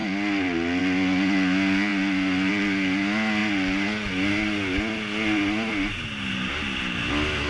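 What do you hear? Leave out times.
Motocross bike engine running hard on the track, heard from the rider's helmet.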